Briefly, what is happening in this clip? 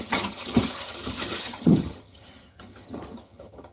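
A cardboard product box is being handled and turned on a tabletop, with scraping and rustling of the cardboard.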